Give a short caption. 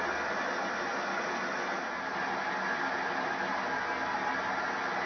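Emco F1 CNC milling machine's spindle, on its DC motor drive, running at a steady speed while the speed is being checked for calibration.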